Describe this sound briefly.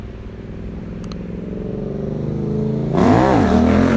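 A motor vehicle's engine draws steadily closer and louder.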